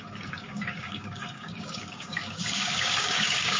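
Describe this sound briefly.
Chicken pieces sizzling in hot oil in a frying pan.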